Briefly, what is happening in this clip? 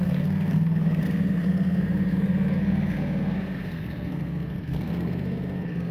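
Ford Mustang 5.0 V8 running loudly and steadily as it rolls up to the line.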